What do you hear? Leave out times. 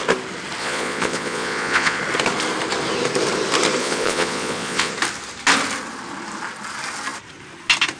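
Skateboard wheels rolling on rough asphalt, with sharp clacks of the board's tail popping and the board landing, scattered through.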